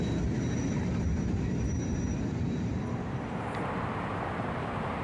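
Freight train's wheels rumbling over the rails as the cars roll away, the sound slowly fading, with a faint high wheel squeal that dies out in the first second or so.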